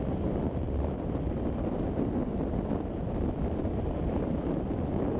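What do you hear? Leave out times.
Steady, loud wind buffeting the microphone of a camera mounted on a hang glider's wing in flight, a heavy low rumble of airflow.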